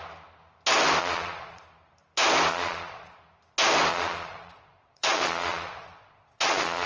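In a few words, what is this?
pistol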